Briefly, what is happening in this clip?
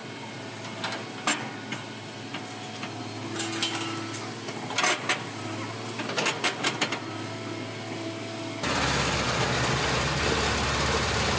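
Excavator's engine and hydraulic crusher bucket running while it crushes waste concrete railway sleepers.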